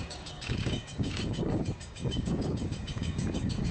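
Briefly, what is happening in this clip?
Union Pacific freight locomotives passing with the air horn sounding.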